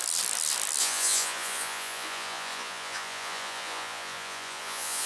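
Fly reel's click-and-pawl ratchet clicking in quick repeated bursts as a hooked fish is played, stopping about one and a half seconds in. Under it, the steady rush of river rapids.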